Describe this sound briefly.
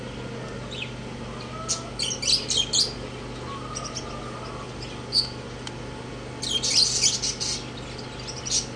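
Roosters pecking grain from a steel bowl, their beaks clicking and clinking against the metal in quick clusters of sharp taps, with pauses between.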